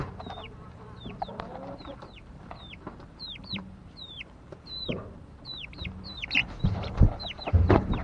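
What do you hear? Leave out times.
Domestic hens clucking and calling while feeding.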